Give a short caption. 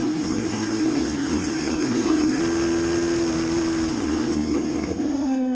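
Honda CB500 racing motorcycle's parallel-twin engine heard onboard at speed, its pitch rising and falling with the throttle, with a few sharp dips as gears change.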